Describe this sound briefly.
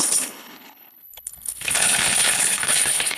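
Bright metallic jingling and clinking in two bursts.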